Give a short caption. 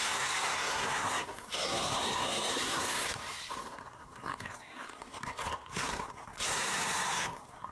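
A power-driven ice auger boring through lake ice with a motor whine, in three runs that start and stop sharply.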